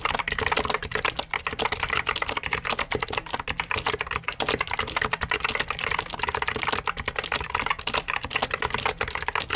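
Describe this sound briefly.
Fast, continuous touch-typing on a 60% keyboard with Gateron Optical Blue clicky switches: a dense clatter of key clicks.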